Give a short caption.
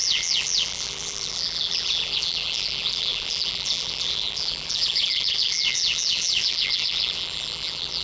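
Songbird singing.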